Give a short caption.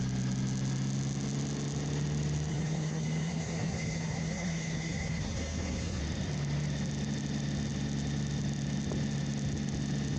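Motorcycle engine running steadily while riding, heard from a camera mounted on the bike, over a steady rush of wind and road noise.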